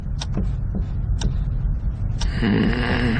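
Classroom wall clock ticking faintly, about once a second. About two and a half seconds in, a sleeping student gives a short snore.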